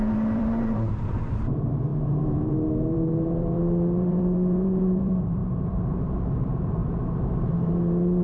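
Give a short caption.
Turbocharged 2.0-litre four-cylinder engine of a Mk7 Golf GTI tuned to around 500 bhp, heard from inside the cabin.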